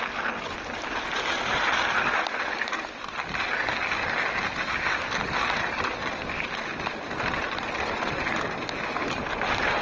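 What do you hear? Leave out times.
Giant Trance 3 27.5 full-suspension mountain bike ridden fast down a dirt trail, heard from the bike: knobby High Roller II tyres hissing and crunching over dirt and leaf litter, with the bike rattling and clicking over bumps. Wind buffets the microphone, and the noise swells and eases as the speed changes.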